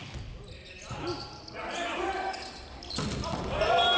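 Volleyball struck during a rally in a large indoor hall: a sharp hit at the start and another about three seconds in, after which it gets louder, with voices and crowd noise between.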